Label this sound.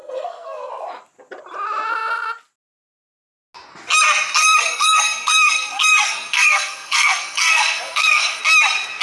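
duck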